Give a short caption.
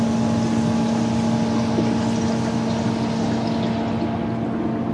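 Large aquarium's pump and filtration running: a steady electric hum under a continuous rush of pouring, trickling water.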